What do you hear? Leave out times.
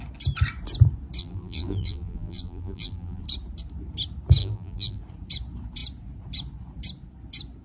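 Newly hatched chick peeping.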